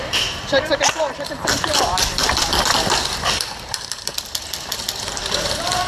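Airsoft guns firing: a run of sharp snaps, about five a second, over roughly two seconds in the second half, with a single snap about a second in.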